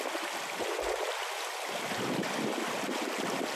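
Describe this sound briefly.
Small shallow stream running over gravel, a steady babble.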